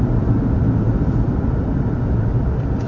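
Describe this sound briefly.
A car driving, heard from inside the cabin: a steady low rumble of engine and road noise, with a few short hissing sounds over it.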